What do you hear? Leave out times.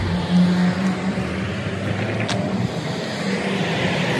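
A car driving slowly along the street.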